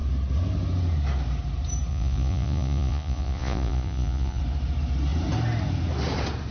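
A truck engine running with a steady low rumble, with a few brief rushing sounds over it.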